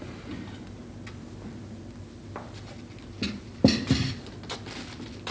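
Scattered clinks and taps of plates and cutlery at a dining table, irregular, with a louder cluster of knocks about three and a half seconds in.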